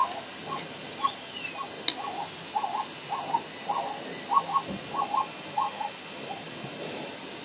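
A run of short, pitched animal calls, several a second, coming thickest a little before the middle and stopping about three quarters of the way through. They sit over a faint steady high-pitched hiss, with one brief falling chirp and a click.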